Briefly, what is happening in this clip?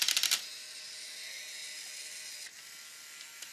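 Small Lego Technic electric motor driving the geared lifting arms of a toy truck: a steady whirring whine.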